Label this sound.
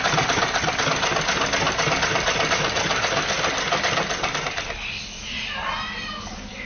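sewing machine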